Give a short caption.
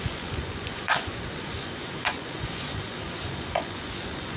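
Steel spoon scraping and knocking against a non-stick frying pan while stirring semolina in melted ghee.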